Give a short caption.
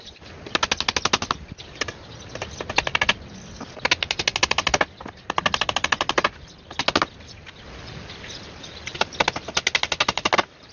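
Claw hammer driving nails into plywood panels of a drawer box, in several quick runs of rapid taps with short pauses between them.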